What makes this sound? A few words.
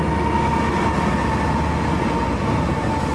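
freight train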